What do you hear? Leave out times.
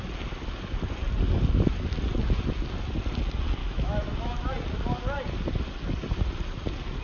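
Wind buffeting the microphone over a steady low rumble of wheels rolling along asphalt while moving down the street.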